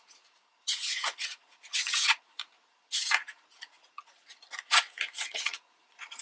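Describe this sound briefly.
Sheets of scrapbook paper being handled and folded over a plastic scoreboard: irregular rustles and crinkles.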